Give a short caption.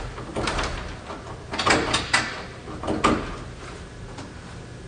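A door handle being turned and rattled several times in quick clusters, the latch clicking, while the door stays shut.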